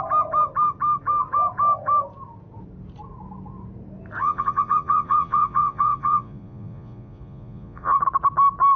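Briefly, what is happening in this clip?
Zebra dove (perkutut) calling with its typical phrases of quick, rapidly repeated cooing notes. Several short phrases come first.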